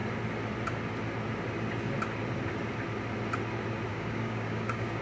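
Steady hum of a room fan or air conditioner, with faint sharp ticks at irregular intervals of one to two seconds.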